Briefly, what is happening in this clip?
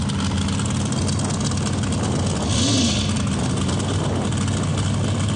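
Supercharged dragster engine idling on the sand-drag start line.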